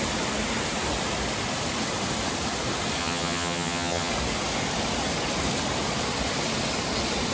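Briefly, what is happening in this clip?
Small woodland waterfall and the little cascades below it splashing over rocks: a steady, even rushing of water.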